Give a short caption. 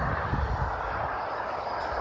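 Steady roar of expressway traffic, tyre and engine noise from cars passing below, with uneven low rumbling underneath.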